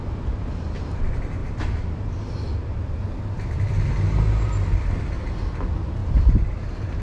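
Road traffic noise heard from a moving bicycle, with wind rumbling on the microphone; the traffic swells about four seconds in.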